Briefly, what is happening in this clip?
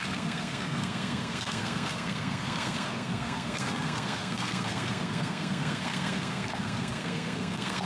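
Steady outdoor background noise beside open water: a low even rumble with many short scattered clicks.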